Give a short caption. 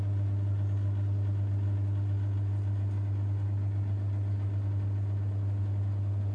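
Steady low mechanical hum, even and unchanging throughout.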